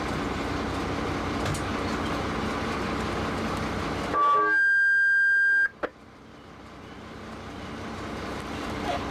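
Steady fireground din of fire apparatus engines running. About four seconds in, a loud, steady, high-pitched beep lasts about a second and a half and shuts out the background. A click follows, then the din fades back in slowly.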